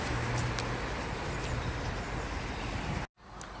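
Steady outdoor background noise with no distinct event, broken off abruptly by an edit a little over three seconds in, followed by a quieter stretch.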